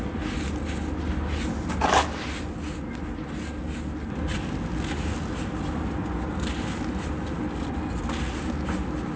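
Dry sand-cement mix crumbled in the hands and trickling through the fingers onto a loose heap, a steady gritty hiss, with one louder crunch about two seconds in and a few fainter ones later.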